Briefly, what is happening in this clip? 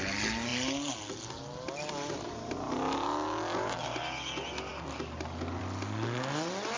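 Dodge Challenger accelerating hard past, its engine revving up in several rising sweeps one after another.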